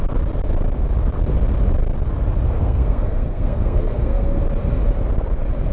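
Steady wind rumble on the microphone with engine and road noise from a Honda CB500X motorcycle riding at an even speed.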